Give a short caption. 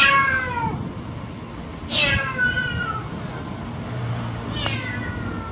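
Black-and-white stray cat meowing over and over, about a dozen calls that each fall in pitch.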